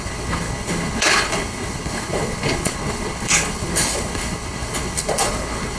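Light clicks and knocks of kitchen utensils against a stainless steel pot: a sharp clink about half a second in as the metal measuring cup is emptied and set down, then softer taps of a wooden spatula stirring rice in the water.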